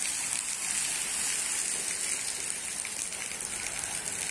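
Steady rain on a flooded street, with water splashing from the tyres of a pickup truck driving through it.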